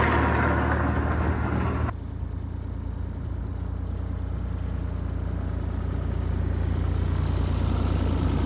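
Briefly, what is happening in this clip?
Ford 4000 tractor engine running steadily under load while it drags a grader over a gravel road.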